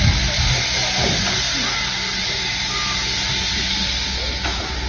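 Prussian P8 steam locomotive venting steam in a steady, loud hiss from its open cylinder drain cocks; the hiss eases off near the end.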